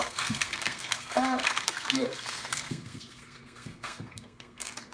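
Foil blind-bag packets crinkling and rustling as they are handled, with irregular small clicks, fading toward the end.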